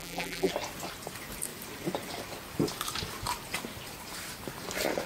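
A Cane Corso dog chewing a strawberry: faint, irregular small clicks and smacks of its mouth.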